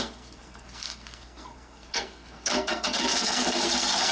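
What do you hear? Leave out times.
Swept-back bowl gouge cutting a spinning wooden bowl blank on an electric lathe, shearing off shavings while truing up the blank.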